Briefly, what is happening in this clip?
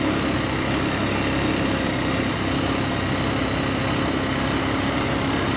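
ATV (quad bike) engines running steadily as the bikes are ridden along a dirt track, a continuous motor hum with rushing noise over it.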